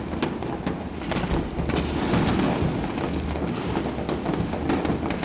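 Many fireworks going off at once across a city: a continuous din of booms and crackling, with frequent sharp bangs close together.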